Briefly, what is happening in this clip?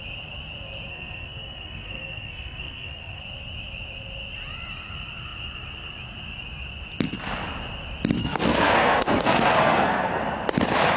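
A 200-gram, 25-shot firework cake firing.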